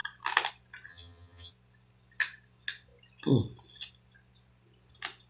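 Cooked blue crab shells being cracked and picked apart by hand while eating: a string of short, sharp crackles and wet clicks at irregular intervals.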